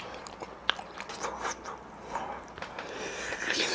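Close-up chewing of a crème brûlée doughnut with a hard-topped crust, with small crunches and wet mouth clicks. The chewing grows a little louder and hissier near the end.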